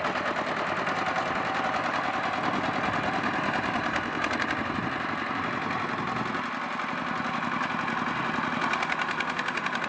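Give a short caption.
Kubota single-cylinder diesel engine of a two-wheel walking tractor running under load, a fast, steady knocking beat, while it pulls a trailer loaded with rice sacks.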